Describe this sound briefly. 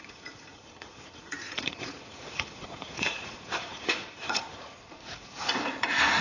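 Light metal clicks and knocks from a wood lathe's tailstock and tool rest being set and locked down.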